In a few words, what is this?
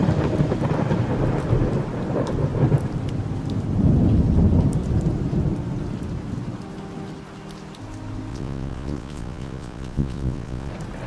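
thunderstorm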